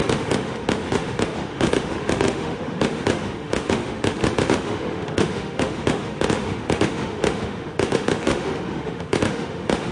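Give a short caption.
Fireworks going off at close range in a continuous barrage.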